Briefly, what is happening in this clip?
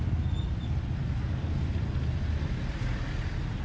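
Street traffic: a motor vehicle's engine running close by, with a low, fluttering rumble over a steady hiss.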